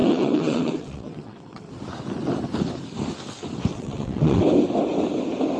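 Snowboard sliding and carving through thick snow, mixed with wind buffeting the camera microphone; loud in the first second, quieter for a couple of seconds, then building again.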